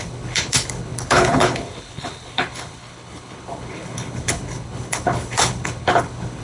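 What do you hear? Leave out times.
Thin laser-cut plywood model parts being pressed out of their sheet and fitted together.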